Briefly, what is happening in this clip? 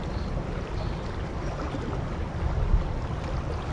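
Shallow, rocky creek riffle flowing, a steady rush of water.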